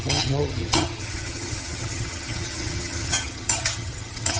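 Onions, cumin and green chillies sizzling in mustard oil in a metal kadhai, stirred with a perforated metal ladle that scrapes the pan a few times. A steady low hum runs underneath.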